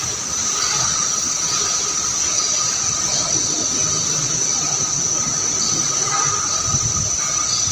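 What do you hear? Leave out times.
Steady high-pitched chirring of insects that does not let up.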